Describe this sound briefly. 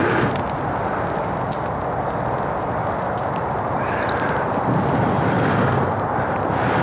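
A hand-held bracken tinder bundle smouldering and catching flame, with a steady hiss and faint crackling.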